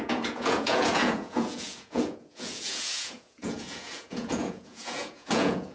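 Ford Escort Mk1 steel front wing being offered back up to the car body, scraping and knocking against the metal in a run of irregular rubs and clunks. The loudest knocks come about half a second in and shortly before the end.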